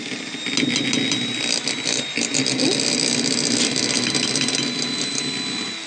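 Electric hand mixer running with a steady motor whine as its beaters cream butter and sugar, with repeated rattling clicks in the glass bowl. The motor gets louder about half a second in and eases off near the end.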